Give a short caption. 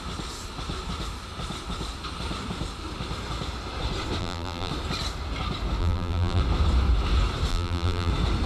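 Freight train's gondola wagons rolling past close by.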